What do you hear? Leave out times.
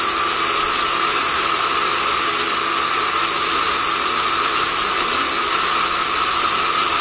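Electric blender motor grinding dry toasted sticky rice into powder in a glass jar.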